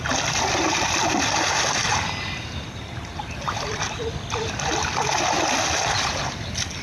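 Pond water splashing as a long stick is swept and slapped through it by someone wading, coming in bursts with quieter gaps between.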